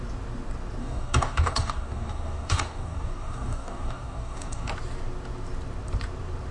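Computer keyboard keys clicking: a quick run of about three keystrokes about one and a half seconds in, as a number is typed into a web form field, then a few single clicks spaced a second or two apart.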